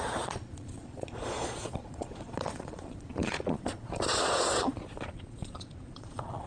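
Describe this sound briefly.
Close-up eating sounds: bites crunching through the hard chocolate shell of ice cream bars, with chewing in between and crackly clicks throughout.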